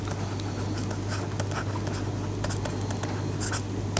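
Stylus writing on a pen tablet: short, faint scratches and taps as words are handwritten, over a steady low hum.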